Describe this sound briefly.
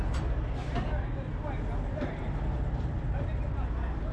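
Steady low rumble of idling diesel semi-truck engines, with people talking faintly in the background and a few sharp clicks.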